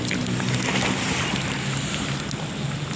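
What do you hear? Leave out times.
Nylon fishing net being handled on riverbank gravel.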